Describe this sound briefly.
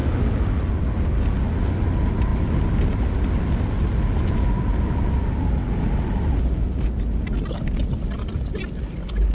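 Road and engine noise of a moving vehicle heard from inside the cabin: a steady low rumble.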